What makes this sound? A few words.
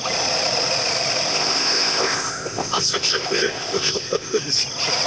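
insects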